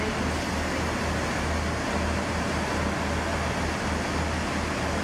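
Diesel multiple unit engines running at the platform: a steady low drone that pulses gently, under a constant rushing noise.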